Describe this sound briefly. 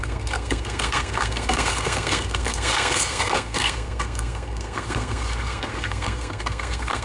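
Cardboard product box being opened by hand and its packaging handled: irregular rustling, scraping and light clicks of paperboard flaps and inserts.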